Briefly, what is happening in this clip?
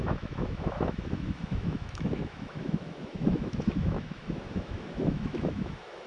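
Strong wind buffeting the microphone in uneven gusts, with a few brief clicks.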